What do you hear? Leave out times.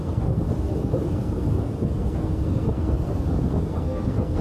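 Prague Metro train running through a tunnel: a steady rumble of wheels on rail.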